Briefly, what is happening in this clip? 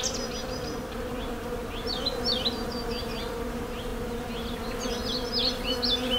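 Hundreds of honey bees foraging on a blossoming cherry tree, heard as a faint, steady buzz. Birds sing over it.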